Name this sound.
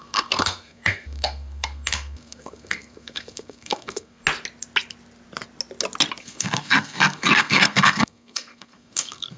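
mortar and pestle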